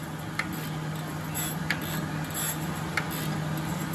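Jones & Shipman Model 1400 surface grinder running, its wheel grinding steel discs under flood coolant as the table traverses back and forth. A steady hum and grinding hiss, with a light tick about every 1.3 seconds.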